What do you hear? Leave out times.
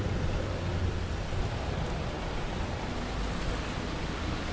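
Street traffic on a wet road: a steady hiss of tyres on wet tarmac over a low rumble of passing cars.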